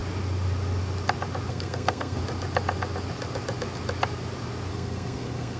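Low steady hum with a scattering of faint small clicks, about a dozen over three seconds, as a syringe plunger is pushed in slowly and gently, feeding fluid through a thin tube.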